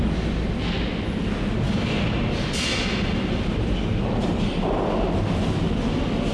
St. Giles' Cathedral, Edinburgh, UK - The Albany Aisle: A chapel for silence a prayer
Recorded with a pair of DPA 4060s and a Marantz PMD661
27 February, ~11:00